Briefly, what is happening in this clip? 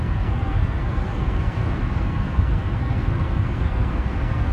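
DFDS Seaways ferry under way, heard from its deck: a steady low rumble of engines and machinery with a faint steady hum above it.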